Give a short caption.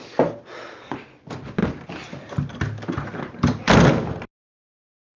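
A series of knocks and clatter.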